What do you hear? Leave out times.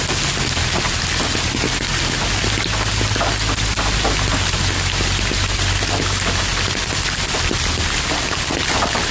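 Steady rain falling: an even hiss with many separate drop hits, a couple of them louder.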